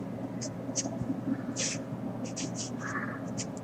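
Felt-tip marker writing on paper: a run of short, faint scratching strokes, the strongest about one and two seconds in.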